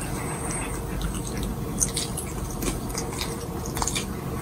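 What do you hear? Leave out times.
A Shiba Inu chewing and biting a small plush toy: scattered soft wet clicks and crunches.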